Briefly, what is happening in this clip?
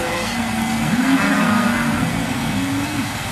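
Cattle mooing.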